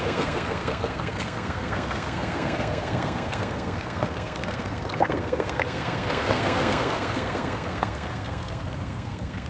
Saltdean, East Sussex, UK - Saltdean rockpool with tide coming in
Recording from a rockpool just as the tide was starting to come back in. Water was running down a channel between the rocks and with each wave bubbles of air escaped from under rocks and seaweed.